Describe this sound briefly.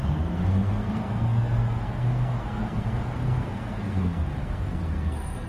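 Low steady rumble of a car engine and traffic.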